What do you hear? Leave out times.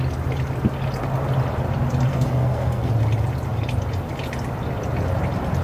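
Water trickling and pouring over a steady low hum.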